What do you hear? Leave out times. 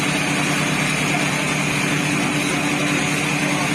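Truck-mounted concrete pump's diesel engine running steadily at constant speed while pumping concrete through the boom hose.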